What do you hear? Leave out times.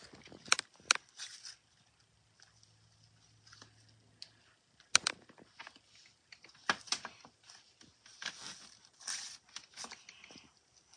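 Thick purple slime being squeezed, folded and stretched by hand, making irregular sticky clicks, pops and squelches.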